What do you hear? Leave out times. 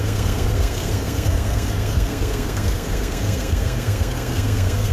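Car cabin noise while driving on an icy road: a steady low rumble of engine and tyres with an even hiss over it.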